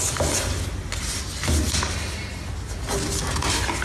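A sheet of lined paper rustling and crackling as hands fold and crease it, with scattered short crisp crackles.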